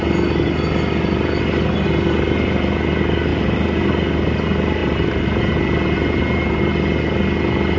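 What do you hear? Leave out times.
Truck-mounted borewell drilling rig running hard: a steady engine and compressor drone with a high whine, while air-blown water and rock cuttings gush out of the bore.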